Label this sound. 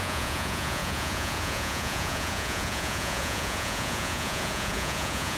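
waterfall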